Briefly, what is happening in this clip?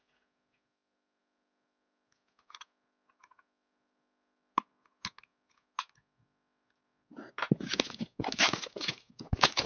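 Product packaging being opened by hand.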